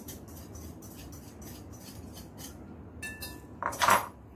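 Hand-held pepper mill being worked over a mixing bowl: a run of short dry clicks. Near the end comes a ringing ceramic clink, then a louder brief clatter of dishes.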